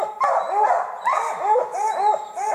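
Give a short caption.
A pack of hunting hounds barking and baying at a tree, several voices overlapping without a break: the tree bark of hounds holding a black bear up a tree.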